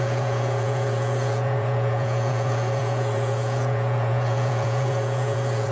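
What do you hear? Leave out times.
Metal lathe starting up and running steadily with a low motor hum, while a hand file is drawn across the spinning metal fitting in several long rasping strokes to chamfer its back edge.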